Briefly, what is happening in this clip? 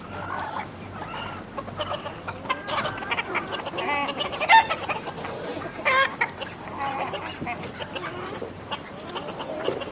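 Chickens clucking.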